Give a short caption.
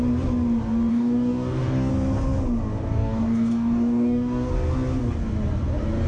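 A small racing car's engine revving hard, heard from inside the cabin. Its pitch climbs and drops again and again as the car accelerates, shifts and brakes through a slalom course.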